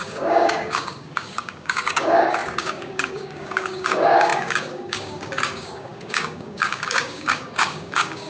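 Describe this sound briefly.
Plastic clicks and clacks of a 2×2 puzzle cube's layers being turned quickly by hand, in irregular runs of sharp turns, with four softer, longer low sounds in between.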